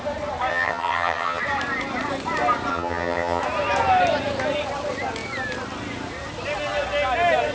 Soundscapes > Urban
Several vendors' voices amplified by megaphones and car horns.